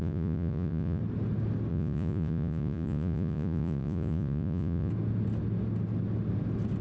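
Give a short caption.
Boeing 767-300 cabin while taxiing: the twin jet engines running at taxi idle, heard from inside as a steady low drone with a constant deep hum and a few faint rattles.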